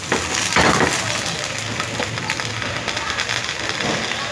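Banana-leaf parcel of paturi sizzling and crackling on a hot tawa over a low gas flame, with many small crackles and one louder crackle about half a second in.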